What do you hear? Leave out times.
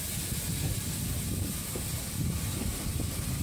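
Steam-hauled train of coaches rolling slowly past along the platform, wheels rumbling on the rails, with steam hissing from the locomotive.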